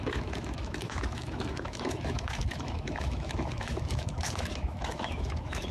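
Footsteps in sandals on an asphalt road: sharp, irregular clicks about every half second at a walking pace.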